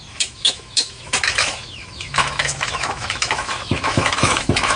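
Light clicks and taps from small hard objects being handled, a plastic toy and a formula milk can: a few spaced clicks at first, then quicker, irregular ones from about two seconds in.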